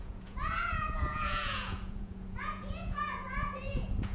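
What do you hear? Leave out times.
Children's voices calling and chattering, high-pitched, in three short stretches, over a steady low hum.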